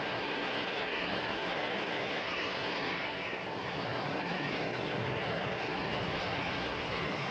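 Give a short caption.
Jet airliner engines running: a steady, loud rushing noise with a high whine.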